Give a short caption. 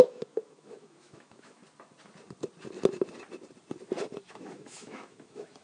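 Handling noise from a plastic cup and handheld phone being carried.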